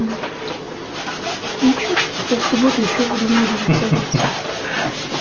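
Palette knife scraping and pressing oil paint on canvas in a series of short strokes, the sharpest about four seconds in.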